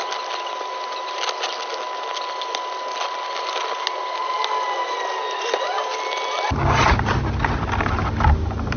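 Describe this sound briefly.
Fingers handling a cardboard box and its clear plastic tray: soft crinkles, rubbing and light taps.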